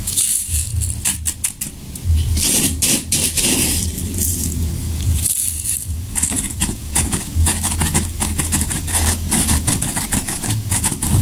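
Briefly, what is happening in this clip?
Paper and tissue rustling, with light clicks and scraping, as hands press tissue paper over the black stars in paper firework-shell hemispheres and work them with a knife blade.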